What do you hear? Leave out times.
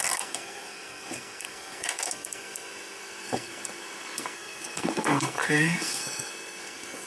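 Plastic zip tie being fastened around a bundle of wires.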